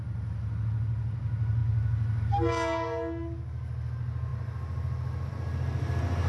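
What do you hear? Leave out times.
KiwiRail DFB-class diesel-electric locomotive running under load as it approaches and passes.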